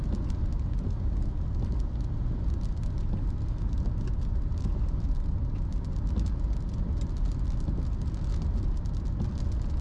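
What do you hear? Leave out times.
Steady low road and tyre rumble of a car at highway speed on wet pavement, heard from inside the cabin, with faint scattered ticks of rain hitting the windshield.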